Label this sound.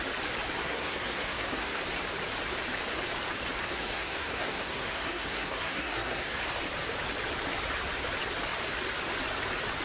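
stream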